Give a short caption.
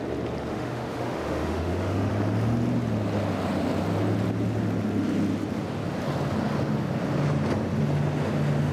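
Motorboat engines running through breaking inlet waves, with water rushing and splashing and wind buffeting the microphone.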